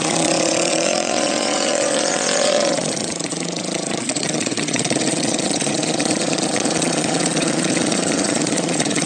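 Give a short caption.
Small motorcycle engines running under load in deep mud, revving up and dropping back several times as the bikes strain to move.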